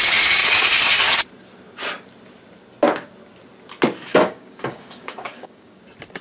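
Hand sanding of a unicycle's metal pedal with an abrasive sheet: fast back-and-forth rubbing strokes, about eight a second, that stop suddenly about a second in. Then a few separate knocks and clatters as the pedal and tools are set down on a wooden desk.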